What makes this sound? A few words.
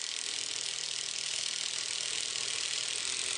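cordless ratchet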